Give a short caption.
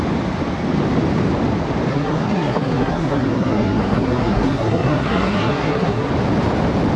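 Vehicle driving along a country road, heard from a microphone mounted outside at the window: steady engine, tyre and wind noise.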